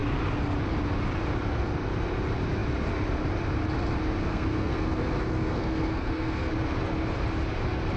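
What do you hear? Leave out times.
Steady running noise of a moving road vehicle: a heavy, fluttering low rumble, typical of wind buffeting the microphone, over an unbroken engine hum.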